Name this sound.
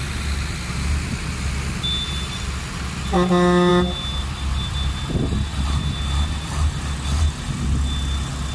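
tractor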